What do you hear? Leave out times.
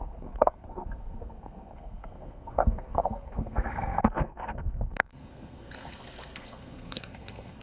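Muffled knocks and churning water noise picked up by a camera held underwater.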